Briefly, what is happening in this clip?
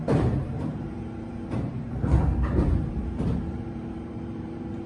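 Kunzmann BA 600 CNC milling machine running: a steady machine hum with several held tones that change pitch now and then.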